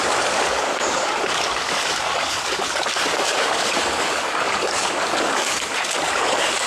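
Water sloshing and splashing around a person wading in flooded timber, with scattered small splashes and ticks, loudest a little past the middle.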